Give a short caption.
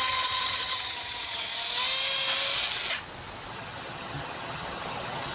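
Corded electric drill boring holes with a 3/16-inch bit into the old wooden handle stuck in a sledgehammer head's eye, to break the wood out.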